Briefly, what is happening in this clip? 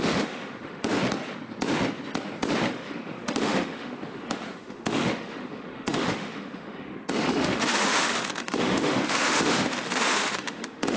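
'Black Magic' firework firing shot after shot in quick succession, launches and bursts packed close together.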